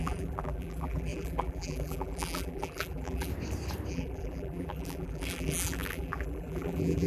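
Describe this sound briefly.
French bulldog gnawing a deer antler: irregular scraping and clicking of teeth grinding on the hard antler, with a few louder crunching bites.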